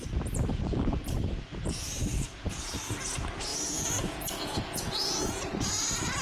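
Baby monkey calling: a string of short high-pitched squeaky calls, a dozen or so, over close rustling and knocking from handling.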